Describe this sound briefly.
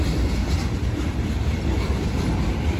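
Manifest freight train's cars (tank cars, covered hoppers, boxcars) rolling past at a steady speed: a continuous rumble of steel wheels on rail with a clickety-clack over the rail joints.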